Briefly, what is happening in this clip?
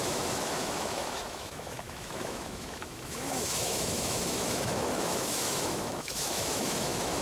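Small sea waves breaking and washing onto a pebble beach.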